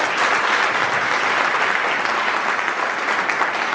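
Audience applauding steadily with dense clapping.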